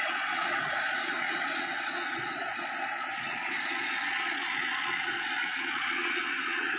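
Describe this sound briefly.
Steady hiss of CNG gas escaping under pressure from a leaking gas pipeline.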